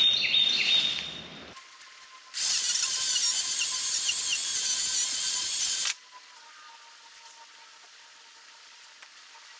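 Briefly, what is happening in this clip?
Electric chainsaw cutting through branches in short trigger bursts.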